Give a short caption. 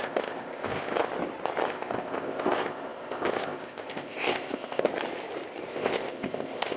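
Many fireworks and firecrackers going off at once: a dense, irregular barrage of pops and bangs overlapping with no pause.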